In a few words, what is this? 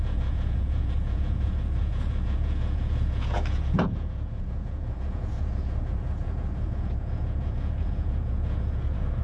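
traffic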